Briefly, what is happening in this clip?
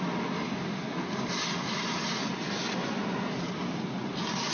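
Oxy-fuel cutting torch hissing steadily on a strut's top nut.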